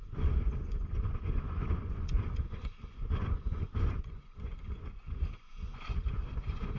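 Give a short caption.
Wind buffeting the microphone in gusts, with scattered clicks and rattles as a plastic tackle box is unlatched and opened and the spoons inside are handled.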